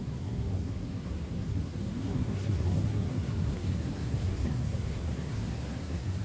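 Heavy rain pouring down steadily: an even hiss with a low rumble underneath.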